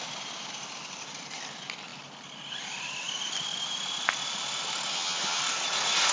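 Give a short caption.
GPTOYS Phoenix S915 RC buggy driving on asphalt, its brushed electric motor whining in a pitch that rises and falls as it speeds up and slows down, over a steady hiss.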